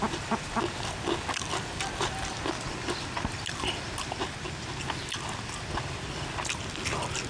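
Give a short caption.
Close-up chewing and crunching of a mouthful of duck larb with crispy skin.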